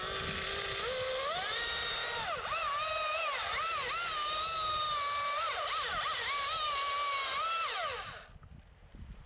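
Husqvarna T540i XP battery-powered top-handle chainsaw making a back cut through a trunk. The electric motor's whine climbs as the chain spins up, dips in pitch again and again as the chain bogs in the wood, then falls away as the trigger is released about eight and a half seconds in.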